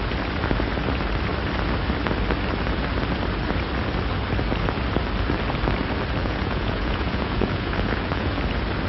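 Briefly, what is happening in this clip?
Steady hiss and crackle with scattered small pops: the surface noise of an early-1930s film's optical soundtrack.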